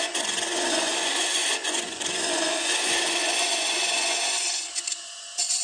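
Hunter Viceroy cupped carbide tool cutting into the end grain of spinning wood on a lathe while hollowing a box: a steady, loud scraping hiss of the cut. Near the end the cut breaks off for about half a second, then starts again.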